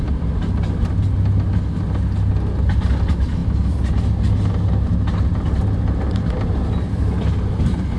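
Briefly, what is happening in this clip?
Narrow-gauge diesel locomotive running along the line, heard from its cab: a steady low engine drone with occasional faint clicks.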